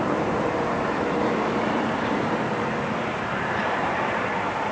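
Distant diesel-electric freight locomotives running under power as the train approaches, a steady engine drone with a few faint held tones.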